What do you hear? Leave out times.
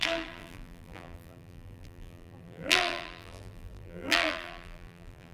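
Sharp kiai shouts from martial artists in a kobudo demonstration: six short, loud shouts, each rising in pitch.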